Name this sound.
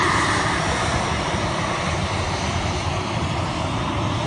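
jet airliner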